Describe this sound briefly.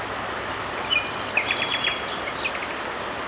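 Outdoor ambience.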